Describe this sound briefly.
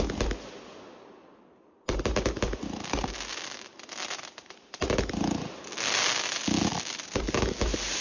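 A Proline 1.4G 241-shot compound firework cake (Tartarian Empire) firing its aerial shots.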